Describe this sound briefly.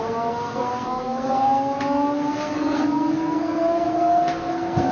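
Copenhagen S-train's electric traction drive whining.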